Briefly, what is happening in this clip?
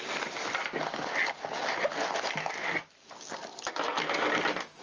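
Fabric pocket of a padded gear bag rustling and crinkling as cables and charger adapters are rummaged through and pulled out by hand. The handling comes in irregular spells.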